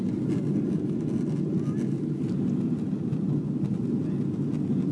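Boeing 777-300ER's GE90 engines and airflow heard inside the passenger cabin as a loud, steady low rumble during the climb just after takeoff.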